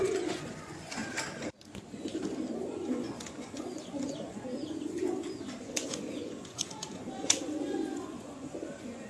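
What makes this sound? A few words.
pigeon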